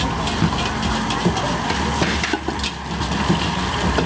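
A metal utensil clanking and scraping in a wok several times a second, with light frying. Underneath is the steady rushing noise of lit gas wok burners.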